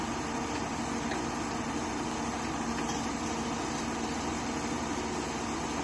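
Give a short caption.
Diesel engine of a Hyundai 220-class crawler excavator running steadily as the machine crawls off a lowbed trailer.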